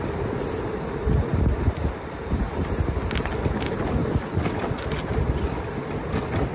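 Wind rushing over the microphone and tyre noise on rough, patched asphalt from an e-bike coasting fast downhill. There are a few low bumps about a second in and scattered light clicks and rattles in the second half.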